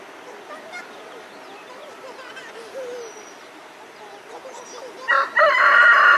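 A rooster crowing once, loud and drawn out for over two seconds, starting about five seconds in after a quiet stretch with a few faint high bird chirps.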